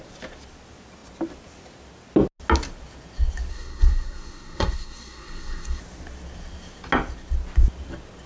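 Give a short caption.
Rolling pin rolling out bread dough on an end-grain wooden board.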